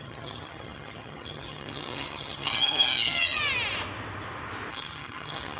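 A cat meowing: one loud call about two and a half seconds in that slides down in pitch over a little more than a second. Faint, short, high squeaks come now and then around it.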